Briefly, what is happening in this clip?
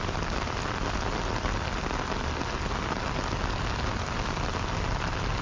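Heavy rain falling steadily on wet paving.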